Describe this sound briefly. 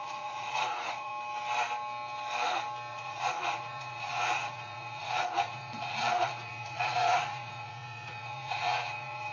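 Electric hair clippers buzzing steadily, with repeated rasping strokes as they are pushed through long hair to shave the head.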